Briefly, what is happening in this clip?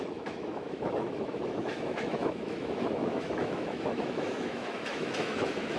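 Passenger train coach running on the track, with rapid clatter from the wheels over the rail joints.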